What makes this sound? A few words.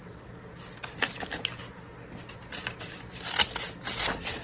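paper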